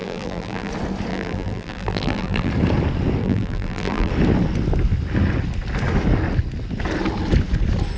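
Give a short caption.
Mountain bike riding fast down a dirt trail: tyres rumbling over the dirt and the bike rattling, with wind buffeting the action camera's microphone and a few sharp knocks along the way.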